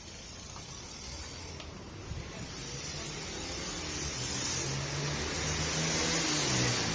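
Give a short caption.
A motor vehicle passing on the city street.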